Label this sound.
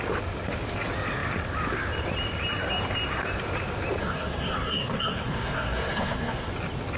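wooden box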